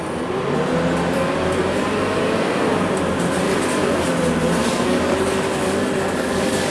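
Scania K230UB bus's five-cylinder diesel engine heard from inside the cabin, pulling and accelerating. The engine note rises, drops back around two and a half to three and a half seconds in as the gearbox shifts, then rises again over road noise.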